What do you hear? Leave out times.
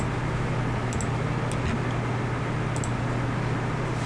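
A few scattered computer mouse clicks over a low steady hum.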